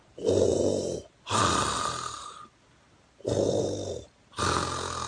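A man's Darth Vader mask-breathing impression: two slow in-and-out breath cycles, four long breaths in all.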